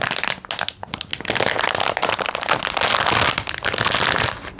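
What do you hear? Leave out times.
Plastic film candy bags crinkled and squeezed by hands.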